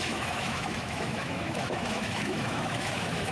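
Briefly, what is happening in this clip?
Steady outdoor noise of wind and moving river water, broken by a few short sharp knocks.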